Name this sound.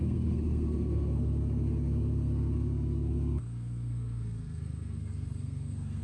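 car engine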